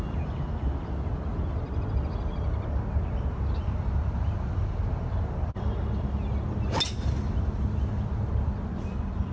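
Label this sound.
golf drive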